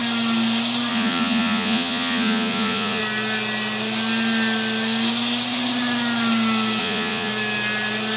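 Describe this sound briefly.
Handheld rotary grinder running at high speed with an abrasive bit, grinding and polishing inside a port of an aluminium cylinder head. The steady whine wavers a little in pitch as the bit is worked against the metal.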